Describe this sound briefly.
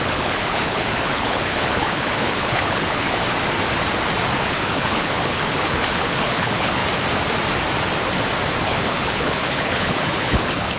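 Whitewater stream rapids rushing over rocks: a loud, steady rush of water.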